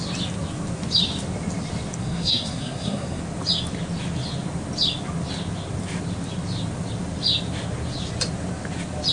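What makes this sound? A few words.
bird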